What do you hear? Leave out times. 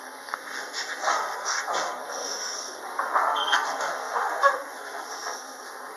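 Traction elevator car at a landing, its sliding doors working amid irregular knocks and rustles inside the car.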